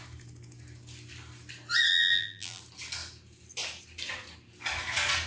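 Blue-and-gold macaw gives one short, loud squawk about one and a half seconds in, with several short bursts of scratchy rustling around it.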